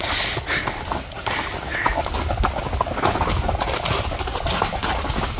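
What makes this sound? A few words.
horse hooves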